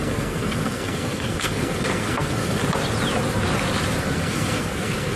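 Honeybee colony buzzing steadily from an open hive, with a few short light clicks about one and a half and two and a half seconds in.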